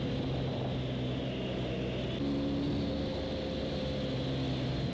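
Dual-sport motorcycle engine running at speed under a steady rush of wind noise. Its note shifts at the start and again about two seconds in.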